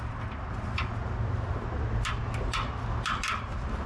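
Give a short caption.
Short metallic clicks and taps, about seven, scattered irregularly as an exhaust gasket is worked by hand over the flange studs of a catalytic converter. A steady low rumble runs underneath.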